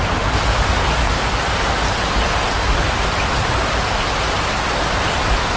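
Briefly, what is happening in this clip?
Thunderstorm: steady rain falling with a low rumble underneath.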